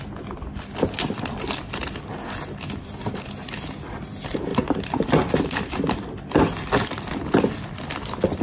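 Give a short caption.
Clear plastic packaging bags crinkling and rustling as hands pull router parts out of them, in uneven handling noises with a few sharper crackles.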